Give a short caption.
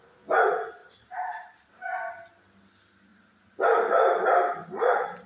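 Dog barking.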